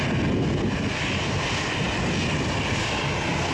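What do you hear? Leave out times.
Jet airliner engines, a loud steady rush of noise that holds through the whole stretch.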